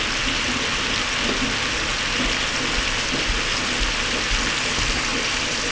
Sound effects > Objects / House appliances
Diced potatoes being shallow fried in oil which doesn't sound too aggresive